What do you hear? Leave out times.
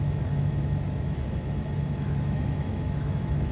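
Steady low background hum with no speech, even throughout, its energy concentrated in the low range.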